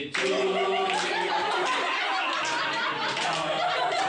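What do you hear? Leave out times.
A small group of people clapping, with laughter and voices over it.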